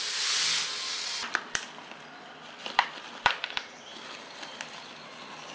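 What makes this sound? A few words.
plastic bag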